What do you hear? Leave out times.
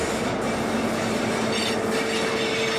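InterCity 125 high speed train passing on a curve: steady rumble of the diesel power car and rolling wheels.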